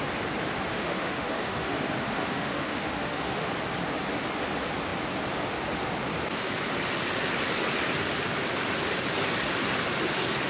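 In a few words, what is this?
frying oil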